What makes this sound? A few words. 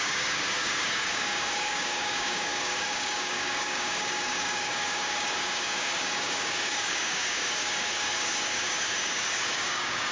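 machinery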